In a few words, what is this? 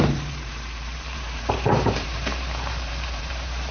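sizzling pot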